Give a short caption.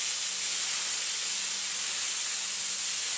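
Rotovac Bonzer carpet-extraction wand vacuuming water out of wet carpet: a steady, loud rush of suction air with a constant high whistle.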